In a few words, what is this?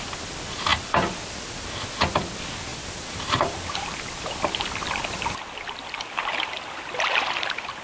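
knife chopping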